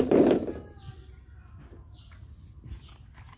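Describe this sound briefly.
Plastic toy guns being handled and set down on a table: a series of sharp plastic clicks, with a couple of duller knocks as they are put down and picked up.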